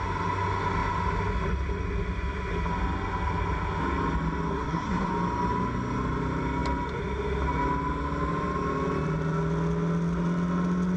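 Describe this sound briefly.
Locost race car's engine running hard under load in the open cockpit, its pitch repeatedly rising and falling as it accelerates and backs off.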